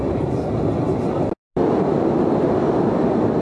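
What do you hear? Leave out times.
Electric cave train running along its track, heard from aboard an open carriage: a steady, loud rumble of wheels and carriages.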